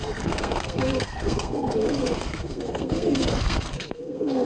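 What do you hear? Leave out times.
A flock of Pakistani high-flyer pigeons cooing, the low wavering coos repeating and overlapping one after another.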